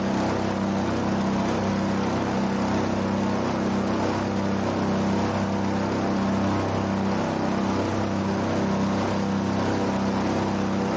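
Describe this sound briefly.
Airboat-320 SE airboat's engine and air propeller running loud at a steady speed, with an even drone and no change in pitch.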